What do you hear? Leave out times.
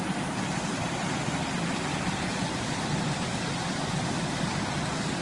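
Muddy floodwater from heavy rain rushing and cascading over boulders in a rocky wadi, a steady unbroken rushing noise.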